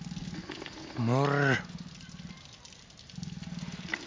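A person's voice: one short drawn-out vocal sound about a second in, over a low rumble.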